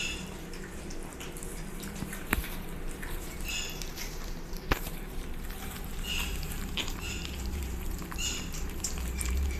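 Kittens eating cat food: faint wet smacking and lapping, with a few brief high squeaks scattered through.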